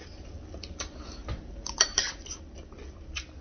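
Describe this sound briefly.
People chewing and crunching crisp snack food, spicy chatpate and fried onion pakoda, close to the microphone: many short, crisp crunches at an irregular pace. A steady low hum lies underneath.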